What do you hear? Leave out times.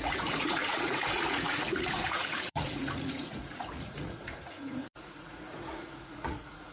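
Kitchen tap running onto tomatoes rubbed by hand over a stainless steel sink.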